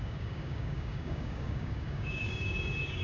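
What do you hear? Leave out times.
Road traffic heard from the open top deck of a moving double-decker bus.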